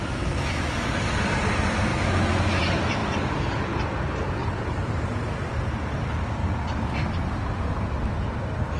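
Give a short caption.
Feral parrots squawking in scattered short calls and clusters, over a steady low rumble.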